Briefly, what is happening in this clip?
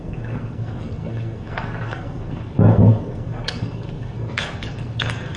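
King crab leg shell being cracked and pulled apart by hand.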